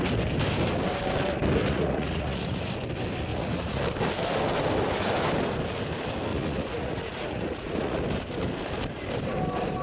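Wind buffeting the microphone, a steady rough rumble, with faint voices coming in near the end.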